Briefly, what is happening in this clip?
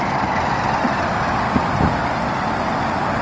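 Align T-REX 450 Sport electric RC helicopter on the ground with its motor and main rotor spooling down.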